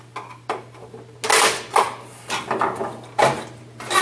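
Plastic retaining clips of an Avaya Partner telephone-system module's housing snapping and cracking as they are pried off with a screwdriver: a series of sharp snaps, the loudest about one and a half seconds in.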